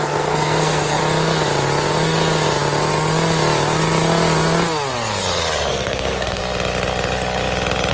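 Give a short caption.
Gasoline chainsaw running at high speed while carving wood.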